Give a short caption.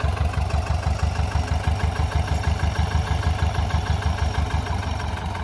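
A 1972 T-25 tractor's two-cylinder air-cooled diesel engine runs steadily with a rapid, even chug while pulling a disc harrow through the soil.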